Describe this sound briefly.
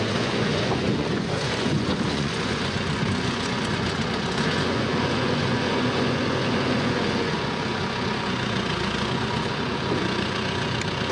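Diesel engine of a 2002 Fermec 860 backhoe loader running steadily as the machine drives and manoeuvres.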